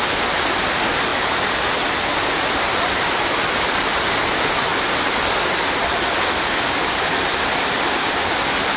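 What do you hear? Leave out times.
Water gushing from an inlet into a concrete trout-farm pool, a steady, unbroken splashing rush.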